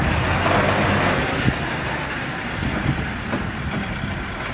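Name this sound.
diesel engine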